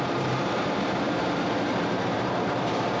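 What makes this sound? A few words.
forging hammer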